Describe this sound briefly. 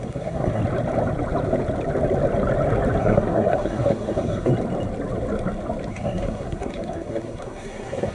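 Muffled underwater water noise.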